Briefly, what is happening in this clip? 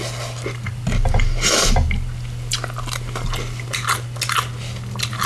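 Close-miked chewing and crunching of crisp bacon and grilled baguette.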